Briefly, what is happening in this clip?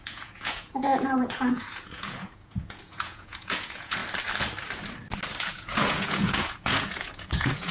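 Clear plastic bag of shredded paper crinkling as it is handled and shaken, in short irregular rustles.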